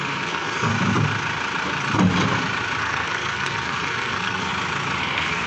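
Backhoe loader's diesel engine idling steadily, with two brief louder sounds about one second and about one and a half seconds in.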